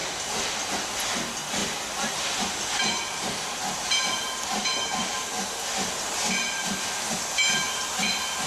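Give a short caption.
Wilmington and Western No. 58 steam locomotive working along the line with rhythmic exhaust chuffs and hiss.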